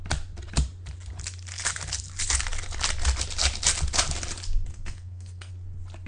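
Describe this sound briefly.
Foil wrappers of trading card packs crinkling and tearing as they are ripped open, in two long stretches, with short clicks and taps of cards being handled between. A steady low hum runs underneath.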